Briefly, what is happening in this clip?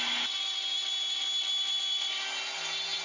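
Bosch Colt palm router running at high speed on a CNC machine, its bit milling bamboo: a steady high whine over a cutting hiss.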